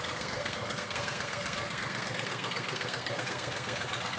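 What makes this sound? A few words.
motorcycle engine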